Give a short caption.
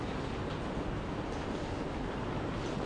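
Steady low rumble of idling buses and traffic under a covered bus-stop roadway.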